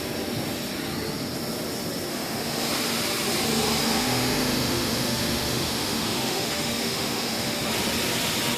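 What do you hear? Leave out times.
CNC milling machine running inside its enclosure: flood coolant spraying with a steady hiss over the machine's running hum, with occasional sharp clicks. The sound shifts abruptly a few times.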